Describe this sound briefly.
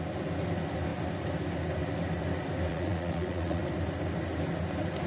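Onions sizzling in hot oil as they are stirred in a pressure cooker.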